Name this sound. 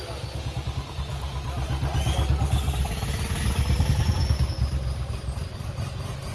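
tractor engine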